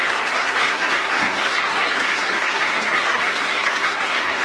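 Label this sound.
applause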